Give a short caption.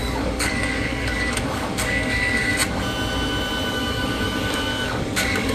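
HPRT thermal-transfer photo printer feeding the paper between its yellow and magenta colour passes.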